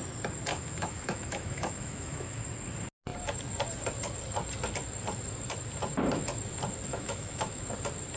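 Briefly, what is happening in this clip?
Hand-pumped hydraulic bottle jack being worked with its lever bar to lift a timber house beam.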